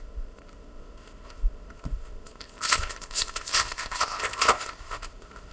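Foil trading-card pack wrapper being torn open and crinkled by hand. There are a few light handling ticks, then a crackling burst of tearing and crinkling lasting about two seconds around the middle.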